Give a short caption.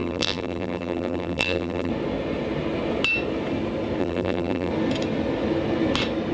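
Hammer blows ringing on a red-hot damascus steel billet on an anvil, first in a fast irregular run.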